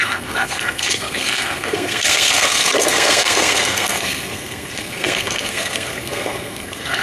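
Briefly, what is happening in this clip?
Water splashing and sloshing in several separate bursts.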